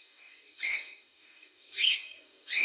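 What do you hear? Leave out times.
Cockatiels calling during mating, a male mounted on a hen.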